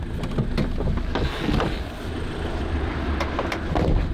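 Clunks and knocks of someone climbing out of a van's cab over a low steady rumble, with a louder thump about four seconds in.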